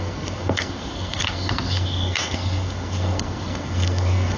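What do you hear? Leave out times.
Someone moving about among piled metal and glass street lanterns.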